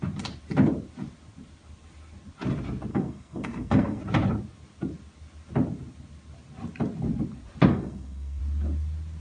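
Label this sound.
child playing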